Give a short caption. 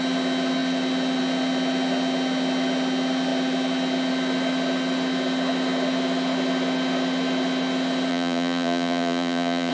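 Hotpoint Aquarius Ultima WM23W washing machine on its final spin, running at a constant high speed with a steady motor whine at one pitch.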